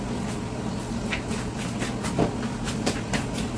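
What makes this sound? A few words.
kitchen tap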